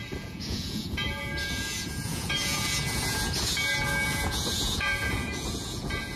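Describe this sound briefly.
ET&WNC No. 12, a 4-6-0 steam locomotive, chuffing as it pulls away with its train.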